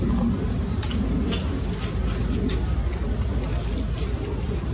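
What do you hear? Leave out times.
Steady outdoor background noise: an even high hiss over a low rumble, with scattered short sharp clicks and chirps.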